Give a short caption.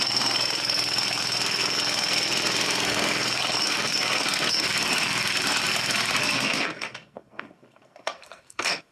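A sharpshooter spade striking and scraping into rocky dirt several times.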